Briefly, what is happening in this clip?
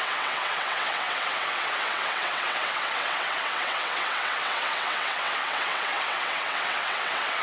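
Waterfall and cascades rushing steadily.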